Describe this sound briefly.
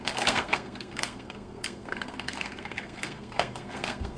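Plastic zip-top bag rustling and crinkling as marinated quail are handled into it, with irregular sharp clicks and knocks scattered through. A faint steady hum runs underneath.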